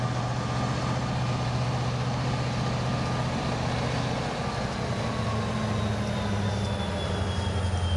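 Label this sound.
diesel locomotive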